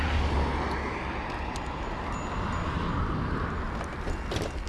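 Wind rumbling on the microphone over a steady rushing road noise while riding a bicycle, swelling and easing slightly, with a few light clicks near the end.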